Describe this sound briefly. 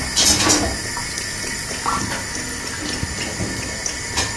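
Thin stream of water trickling from a bidet tap into the ceramic basin, with scattered small drips and splashes.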